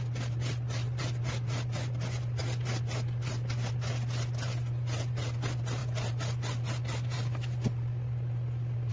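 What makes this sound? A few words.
knife cutting cardboard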